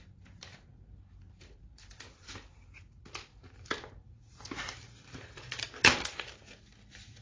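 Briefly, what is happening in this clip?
Plastic VHS clamshell cases and tapes being handled: irregular clicks, rattles and crinkling, with a few louder snaps now and then.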